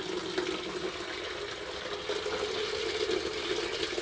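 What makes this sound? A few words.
cow urinating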